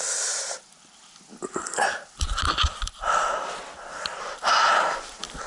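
A hiker's heavy breathing, one breath at the start and another about four and a half seconds in, with a quick cluster of sharp knocks and scrapes around the middle.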